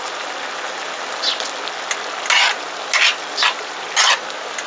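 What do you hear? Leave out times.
Metal spoon stirring crawfish tails and corn in a cast-iron Dutch oven.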